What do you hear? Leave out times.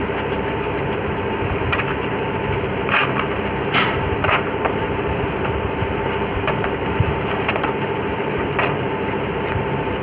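Scattered light taps, rubs and clicks from hands working a loudspeaker cone and a glue tube, over a steady background hum with a faint high whine.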